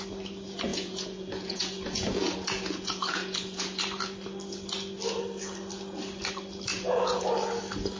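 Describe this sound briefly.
Close-up chewing and mouth noises of a man eating rice with his fingers: many small clicks and smacks, over a steady low hum.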